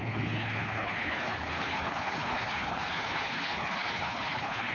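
InterCity 125 high-speed train with Class 43 diesel power cars passing through the station at speed. The leading power car's diesel engine drone is strongest in the first second, then a steady rush of coaches and wheels on the rails follows. A low engine drone returns near the end.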